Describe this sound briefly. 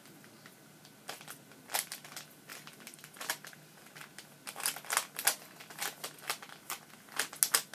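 Plastic Rubik's 3x3 cube being scrambled by hand: its layers turning with short, sharp clicks.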